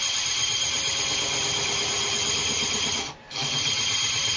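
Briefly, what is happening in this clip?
Hand-held metal-cutting bit turning down a cast iron tool-rest post on a woodturning lathe: a loud grinding cut with a high ringing tone and a fast low chatter from the out-of-round interrupted cut.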